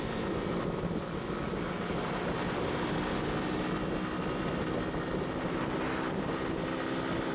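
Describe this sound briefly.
Honda CB 160 F DLX's single-cylinder carbureted engine pulling hard under acceleration, its pitch slowly rising.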